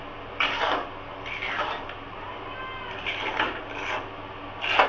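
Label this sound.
spatula scraping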